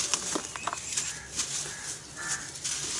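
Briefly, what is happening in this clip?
Hands crushing and crumbling dry, gritty grey lumps: a crisp crunching made of many small crackles, with grains trickling down.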